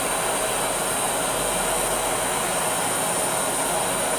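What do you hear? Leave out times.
Gas brazing torch flame hissing steadily while a copper refrigerant pipe joint on an air-conditioner outdoor unit is brazed with a filler rod.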